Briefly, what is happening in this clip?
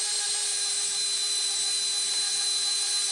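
Power drill spinning a wire brush against a rusty steel flange: a steady whine with the hiss of wire scrubbing metal.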